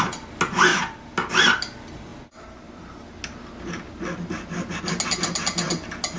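A hand needle file rasps back and forth on a cast gold ring, smoothing off the spot where the casting sprue was attached. A few strong strokes are followed, after a brief break, by a run of quicker, lighter strokes that stops abruptly near the end.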